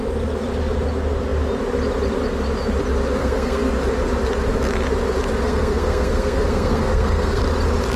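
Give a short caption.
Steady buzzing hum of a honeybee colony swarming over an open hive and its frames.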